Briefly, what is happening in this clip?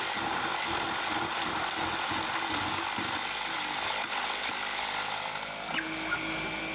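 Goodnature M-1 cold-press juicer's grinder running and shredding carrots and apple, a loud continuous grinding that shifts as pieces go through.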